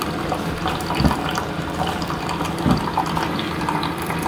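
Keurig K-Supreme coffee maker starting a brew cycle through a cleaning rinse pod: a faint steady hum from the machine with water trickling and dripping, and two soft knocks about a second and three seconds in.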